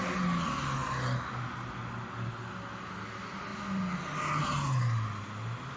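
Car engines accelerating along a racetrack straight as several cars drive past in turn. One passes close about four to five seconds in, its engine note dropping as it goes by.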